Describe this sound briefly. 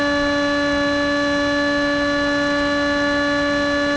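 Model airplane's motor and propeller running at a steady speed, a constant whine picked up by a keychain camera on board.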